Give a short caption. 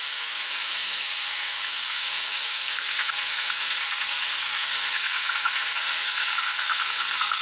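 Shopsmith bandsaw running and cutting a board along a marked line: a steady hiss of the machine.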